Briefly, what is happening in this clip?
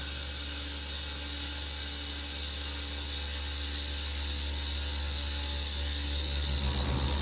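A 5-axis CNC router's 12 kW water-cooled spindle milling a granite block under a water-coolant spray: a steady machine whine and grinding of the cutter in stone.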